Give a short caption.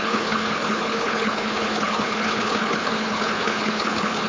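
A 1995 Ford E-350's 7.3 L Power Stroke turbodiesel V8 idling steadily. It is running on a swapped-in known-good injector driver module, which shows the van's crank-no-start came from a failed injector driver module.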